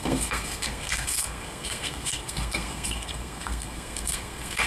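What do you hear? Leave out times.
A sheet of origami paper rustling and crinkling as hands fold it and press creases flat, in irregular short crackles with a few sharper ones.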